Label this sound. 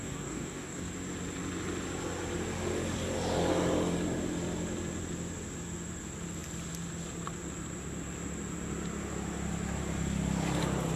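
traffic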